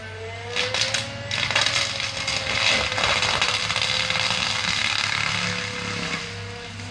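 Excavator-mounted Seppi hammer mulcher with its rotor spinning with a steady whine over the excavator's engine hum. About half a second in, the head bites into brush and branches, and for several seconds the fixed hammers shred the wood with loud crackling and snapping. Near the end it eases back to the free-spinning whine.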